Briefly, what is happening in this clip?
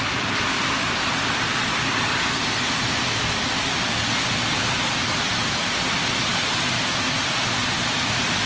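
Car wash blower dryers by Specialty Equipment running at full blast: a loud, steady air rush with a low motor hum underneath.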